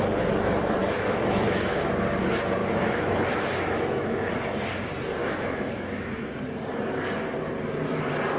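Air ambulance helicopter's engine and rotor noise, a steady rushing sound that swells and eases slightly.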